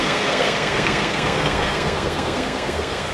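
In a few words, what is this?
pool water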